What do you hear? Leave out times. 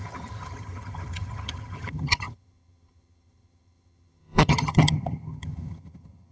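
Shotgun shots fired from a duck blind.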